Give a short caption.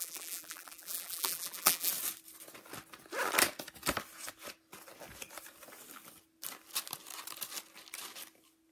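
A cardboard box of trading-card packs being torn open.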